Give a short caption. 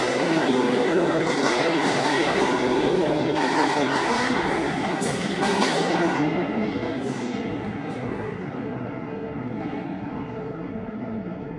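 New York City subway train pulling out of an underground station: the running noise of the cars on the rails builds and holds loud as they pass.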